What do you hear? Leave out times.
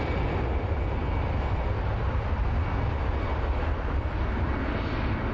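Airbus A319-132 jet airliner on its takeoff roll, its twin IAE V2500 turbofans at high thrust.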